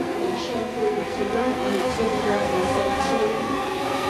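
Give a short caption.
Class 315 electric multiple unit moving through the platform: a steady run of traction and wheel-on-rail noise with a hum of several held tones.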